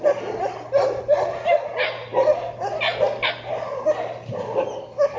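Several dogs barking and yipping, short barks following one another without a break.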